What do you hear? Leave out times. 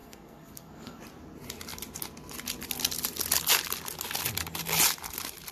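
Foil wrapper of a hockey-card pack crinkling and tearing as it is ripped open by hand.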